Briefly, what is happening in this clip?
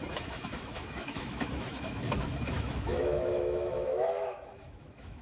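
A train hauled by Victorian Railways K-class steam locomotive K163, heard from the open balcony right behind the tender: wheels clatter over rail joints over a running rumble.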